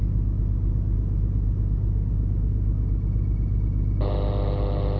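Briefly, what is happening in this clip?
Steady low drone of a ship's running machinery.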